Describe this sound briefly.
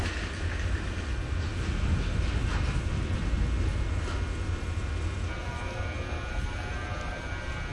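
Stationary Korail Mugunghwa passenger train idling at the platform: a steady low drone with faint steady whining tones above it.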